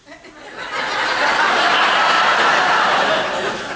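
Theatre audience laughing, swelling about a second in and dying down near the end.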